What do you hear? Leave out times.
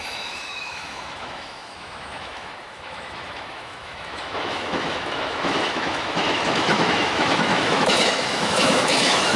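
JR East E233 series electric train passing close at speed: a loud, steady rolling noise with high-pitched ringing from the wheels on the rails.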